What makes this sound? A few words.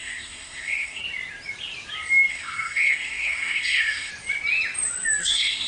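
bird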